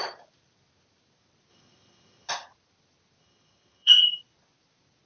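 An African grey parrot knocking a wrench against a sink countertop: three short clinks, about half a second in, two and a half seconds in and four seconds in. The last is the loudest and rings briefly.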